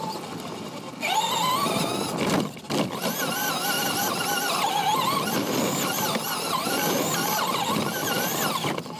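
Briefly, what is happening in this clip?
Radio-controlled car driving over pavement and gravel: the motor whines, rising in pitch as it speeds up and falling as it slows, several times over, above a steady rumble of tyres on the rough surface.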